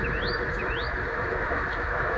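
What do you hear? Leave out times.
A small bird chirping.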